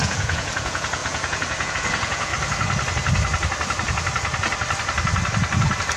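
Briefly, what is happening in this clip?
A metal spatula scrapes and clinks against a steel wok as stir-fried duck and vegetables are stirred and scooped onto a metal tray.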